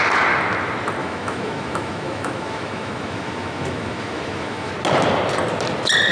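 Table tennis ball clicks: a few light taps in the quiet pause before the serve, then a sharp crack of the serve about four and a half seconds in, followed by a quick run of paddle hits and table bounces as the rally starts. Short high sneaker squeaks come near the end.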